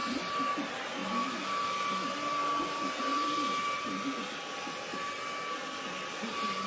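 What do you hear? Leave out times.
A small electric motor blowing air runs steadily: a constant whine over a rushing hiss, with no change in speed.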